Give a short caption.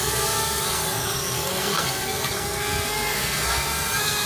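Small quadcopter's electric motors and propellers whining steadily as it hovers low.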